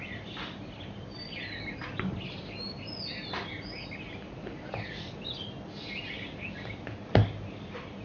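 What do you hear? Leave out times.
Small birds chirping and twittering in short, scattered high calls over a faint hiss.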